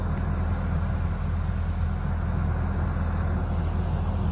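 Engine running steadily, a low even drone with no change in speed.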